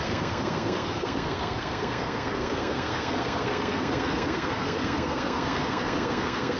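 Small mountain creek running over boulders: a steady, even rush of water.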